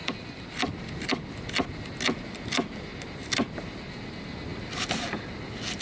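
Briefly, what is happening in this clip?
Knife chopping vegetables on a cutting board.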